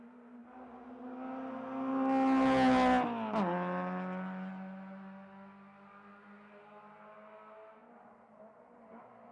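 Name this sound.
rally car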